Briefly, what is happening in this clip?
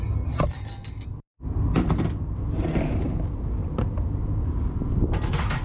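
Clicks, knocks and clatter from a portable gas camping stove and its plastic carry case being set out and handled on a truck's metal step, with a pot set on top. A steady low rumble runs underneath.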